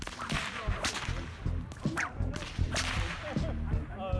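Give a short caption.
Bullwhips cracking repeatedly: about a dozen sharp cracks at uneven intervals, some coming in quick pairs.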